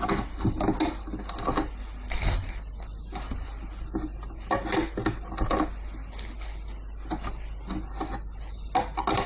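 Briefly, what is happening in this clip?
Scattered light clicks and taps of rubber loom bands being stretched and snapped over the plastic pegs of a loom, over a steady low hum.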